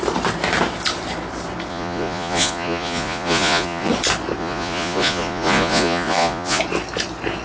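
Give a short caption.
Two people eating: chewing.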